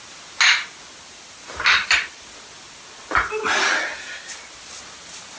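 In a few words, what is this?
breathing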